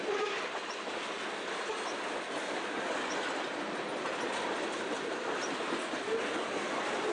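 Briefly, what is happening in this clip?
Freight cars of a mixed freight train rolling past close by: steady rumble and rattle of steel wheels on the rails.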